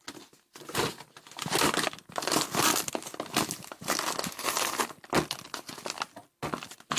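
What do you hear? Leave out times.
Parcel packaging being torn open and crumpled by hand, in irregular bursts of tearing and crinkling with short pauses between.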